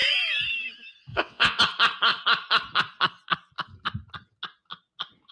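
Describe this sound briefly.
High-pitched laughter: a loud rising squeal.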